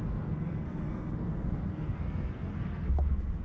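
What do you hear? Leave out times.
Car engine running at low revs, a steady low hum.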